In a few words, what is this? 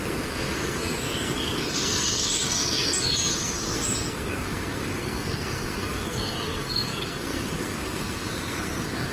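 songbird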